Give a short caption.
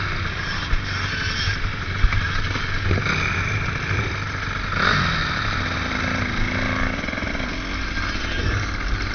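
Motocross bike engine idling, with a few throttle blips.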